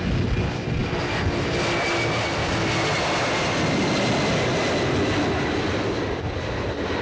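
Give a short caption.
Four-engined Boeing 747 Classic jet airliner at takeoff power, rolling, lifting off and climbing away.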